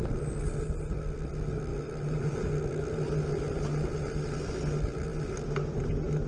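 Vehicle engine running steadily while moving, heard from on board with road and wind rush; the low engine note pulses gently throughout.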